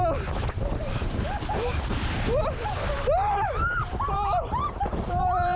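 People running and wading into icy lake water, splashing through the shallows, with repeated shrieks and yelps at the cold. Heavy wind rumble on the microphone runs underneath.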